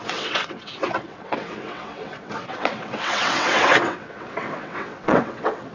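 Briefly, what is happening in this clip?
A cardboard shipping box being cut open and unpacked: scratchy rustling, scraping and small knocks of cardboard and packing tape.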